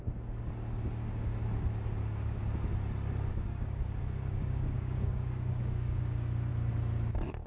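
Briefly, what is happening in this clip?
Four-cylinder sports car's exhaust heard close to its twin tailpipes at speed. The engine pulls hard up through several gears, its pitch rising through each gear and dropping at each shift.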